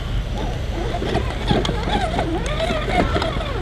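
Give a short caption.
Small electric motor of an RC rock crawler whining and wavering in pitch as the throttle changes, while the truck crawls up a wooden pallet obstacle.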